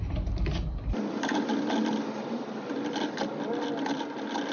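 Small screws being turned back into the metal hotend cover plate of an Ender 3 V2 3D printer with a thin hand tool: a quick run of light clicks and scrapes of metal on metal, with one sharper click about one and a half seconds in and a low handling bump in the first second.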